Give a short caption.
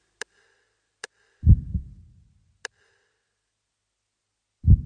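Closing sounds of the film's score.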